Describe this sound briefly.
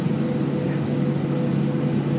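Steady droning hum inside the cabin of a Boeing 737 taxiing on idle engine power.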